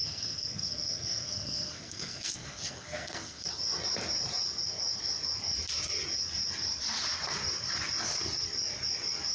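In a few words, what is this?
insect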